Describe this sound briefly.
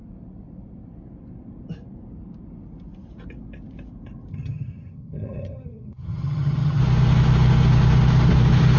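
Heavy truck's Detroit DD15 diesel engine, heard inside the cab.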